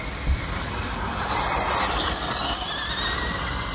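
Radio-controlled cars running on a track, their motors whining in high pitches that glide up and down as they pass, loudest around the middle. A brief thump comes about half a second in.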